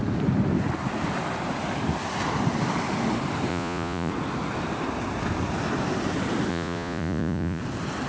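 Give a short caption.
Ocean surf washing onto the beach, with wind blowing on the microphone.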